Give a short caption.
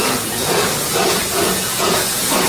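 Small steam locomotive moving slowly past along a station platform.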